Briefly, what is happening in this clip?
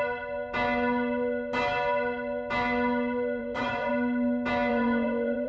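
Church bells ringing, starting up one after another.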